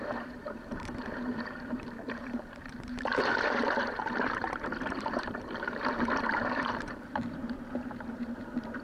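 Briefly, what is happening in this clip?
Water rushing and splashing around a surfski in a rough, wind-driven sea, with a steady low hum underneath.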